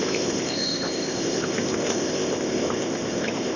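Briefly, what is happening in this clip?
Steady rushing of flowing water, like a small stream or garden water feature, with faint scattered drips or splashes. Thin high tones come and go faintly above it.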